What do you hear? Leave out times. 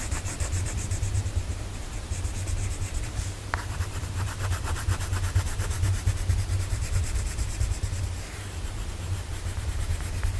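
Red colored pencil shading on sketchbook paper: fast back-and-forth scratchy strokes in long stretches, broken by a couple of brief pauses, over a steady low hum.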